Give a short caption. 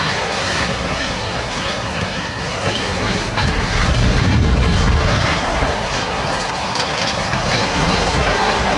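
Freight train tank cars rolling past, their wheels clicking over the rail joints.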